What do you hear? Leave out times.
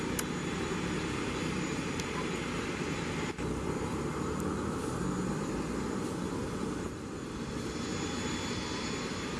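Airbus A320 airliner's jet engines running at taxi power as it taxis past, a steady low jet noise.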